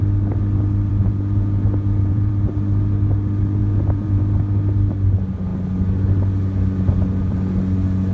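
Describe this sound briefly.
Small outboard motor pushing an open boat along, running with a steady, even hum.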